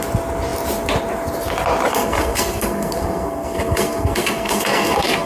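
Small plastic clicks and rustles of wires and connectors being handled while a replacement microwave door interlock switch is fitted back into place. A faint steady tone hums throughout.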